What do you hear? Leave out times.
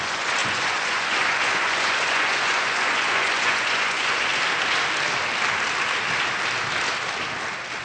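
Audience applause: a few scattered low thumps.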